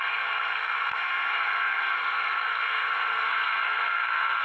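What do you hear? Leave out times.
Powered ice auger drilling through lake ice, its motor running steadily at speed with a high whine and a couple of sharp clicks.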